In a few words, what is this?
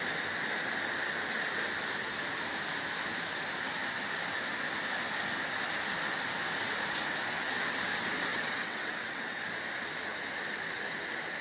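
rain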